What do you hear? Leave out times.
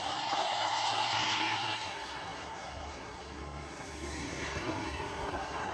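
Intercity buses driving past on a highway, engine and tyre noise rising and falling as each one passes.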